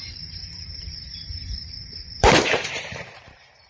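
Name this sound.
rifle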